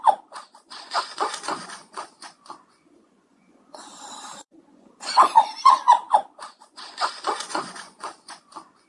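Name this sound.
snoring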